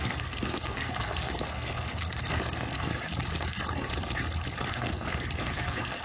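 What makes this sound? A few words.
water stream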